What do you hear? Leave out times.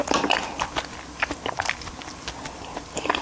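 Close-miked eating: chewing and crunching with frequent small irregular mouth clicks and a few louder ones.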